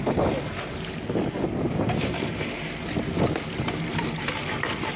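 Wind gusting across the microphone over the wash of sea water along the side of a boat, rising and falling in uneven swells.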